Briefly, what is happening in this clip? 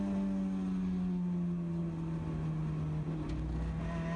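Honda Accord CB7's four-cylinder engine running hard at high revs under track driving, heard loud from inside the cabin.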